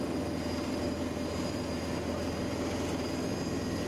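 Asphalt paver's diesel engine running at a steady speed, an even, unchanging drone.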